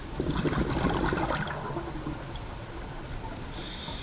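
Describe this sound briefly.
Scuba diver's regulator breathing underwater.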